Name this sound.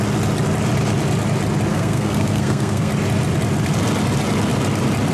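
car engine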